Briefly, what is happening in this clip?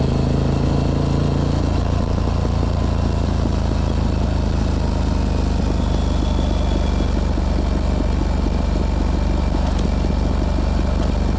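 Harley-Davidson Pan America's Revolution Max 1250 V-twin running steadily under way.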